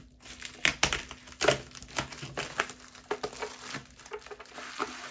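Plastic bubble wrap crinkling as hands unwrap it, with irregular sharp crackles.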